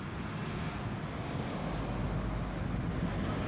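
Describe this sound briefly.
Low rumble of electric trains on the tracks, with some wind on the microphone.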